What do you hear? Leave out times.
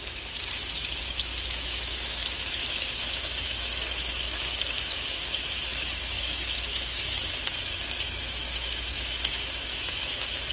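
Chicken skewers sizzling on a hot electric contact grill, a steady hiss with fine crackles.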